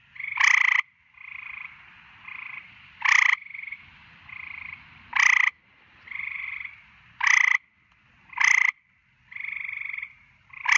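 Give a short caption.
Tree frogs calling.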